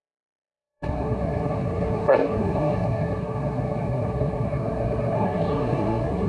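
After about a second of dead silence, steady motorcycle riding noise, engine and wind, cuts in. About two seconds in, a vehicle horn gives one short toot, the loudest sound here.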